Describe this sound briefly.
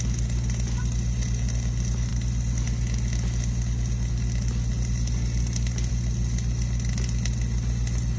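Flux-cored arc welding crackling steadily over the low drone of an engine-driven welding machine.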